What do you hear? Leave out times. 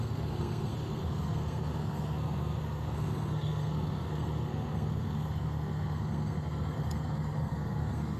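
Kubota SVL75-2 compact track loader's diesel engine running steadily at a constant speed while the machine maneuvers.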